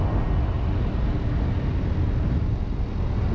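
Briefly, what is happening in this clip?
Car driving steadily: continuous road and engine noise with a deep, even rumble.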